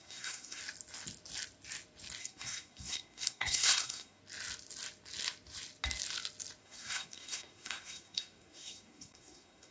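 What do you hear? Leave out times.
Spoon stirring and scraping seasoned rice in a glass bowl: a quick, uneven run of soft scrapes and taps.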